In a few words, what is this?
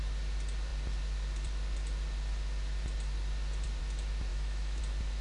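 computer mouse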